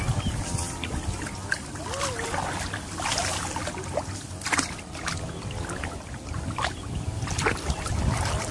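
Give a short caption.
Shallow muddy paddy water sloshing and splashing irregularly as people wade and grope through it by hand, over a low wind rumble on the microphone.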